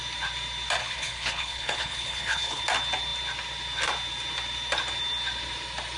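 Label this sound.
cartridge gears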